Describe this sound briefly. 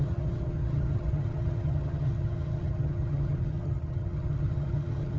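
Diesel engine of a knuckleboom log loader running steadily under a constant low drone, with a steady hum over it.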